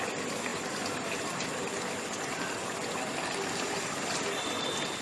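Spiced goat meat sizzling and bubbling in oil in a kadai, a steady soft hiss with faint crackles, as the masala is fried down until its water cooks off.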